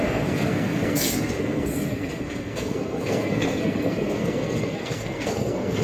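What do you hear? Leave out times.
Electric locomotive's horn sounding, breaking off briefly and resuming.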